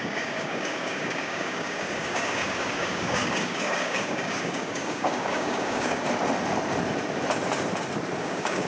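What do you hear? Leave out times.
Colas Rail Freight Class 56 diesel locomotive and its tank wagons passing close by on jointed track and pointwork.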